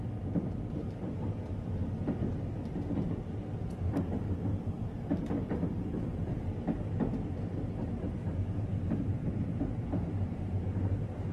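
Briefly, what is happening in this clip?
Passenger train running noise heard from inside the car: a steady low rumble with frequent irregular clicks and knocks from the wheels on the rails.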